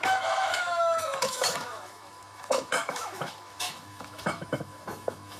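Spoons and china plates clinking as food is served and dished out, a few sharp separate clinks, the loudest about halfway through.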